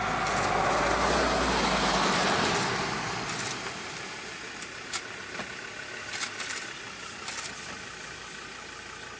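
An engine passing by: its sound swells to its loudest about one and a half seconds in and then fades away, leaving a steady low background with a few faint clicks.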